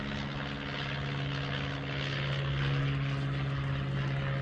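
A steady, droning engine hum, somewhat louder around the middle, over a rushing background noise.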